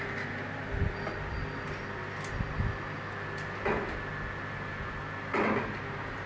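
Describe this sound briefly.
Steady electrical hum of aquarium equipment.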